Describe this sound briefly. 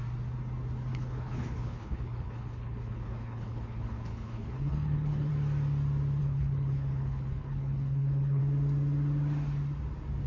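Maserati GranTurismo's V8 running at a steady cruise.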